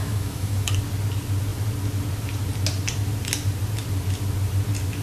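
A few faint clicks and crinkles from a small plastic squeeze tube of epoxy and a thin aluminum mixing pan being handled as the tube is squeezed into the pan, over a steady low hum.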